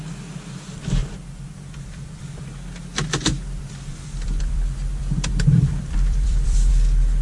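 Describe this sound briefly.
Cabin sound of a 1996 Mercedes-Benz S420's 4.2-litre V8 running as the car pulls away and drives slowly.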